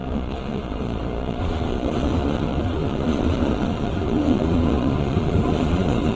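ICE 3 high-speed electric train pulling slowly into the station, its running noise growing steadily louder as it approaches.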